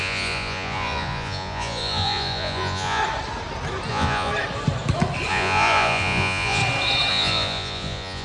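A basketball dribbled on a hardwood gym floor, with a quick run of bounces about halfway through, and sneakers squeaking in short high squeals. Voices chatter across the large, echoing hall throughout.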